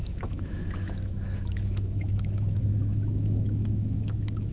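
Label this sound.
kayak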